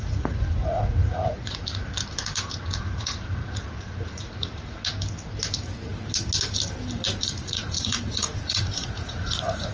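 Hedgehog crunching dry cat kibble: faint, irregular sharp crunches and clicks of chewing, coming thickest through the middle of the stretch.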